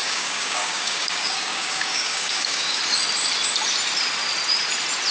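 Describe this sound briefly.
Steady rush of running water.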